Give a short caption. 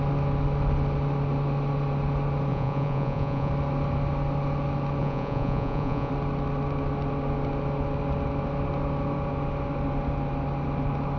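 Loud, steady drone of running industrial machinery: a constant low hum with several steady higher tones above it, unchanging throughout.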